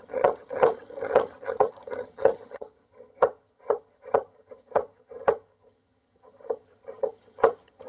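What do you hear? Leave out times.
Knife blade shaving a stick of resin-rich fatwood into tinder.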